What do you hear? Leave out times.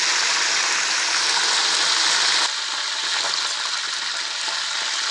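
Freshly washed mint leaves sizzling and spitting in hot oil in a large aluminium pot.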